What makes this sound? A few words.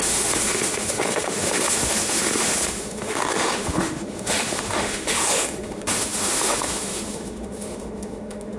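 plastic bag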